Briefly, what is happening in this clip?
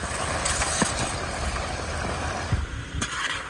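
A wood fire burning with a low rumble and a few crackles. After a cut, short knocks, rustles and noisy bursts of a large cauldron, its foil and lid being handled.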